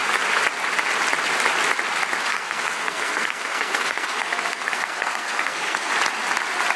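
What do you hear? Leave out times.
Large concert-hall audience applauding, a dense, steady wash of clapping.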